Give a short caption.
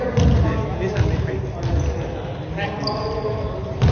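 Basketball bouncing on a hardwood gym floor, with players' voices calling out, echoing in a large gym.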